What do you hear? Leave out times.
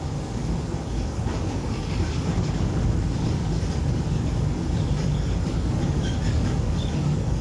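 Moscow monorail train heard from inside the car as it runs along its elevated beam: a steady low rumble with scattered small clicks and rattles.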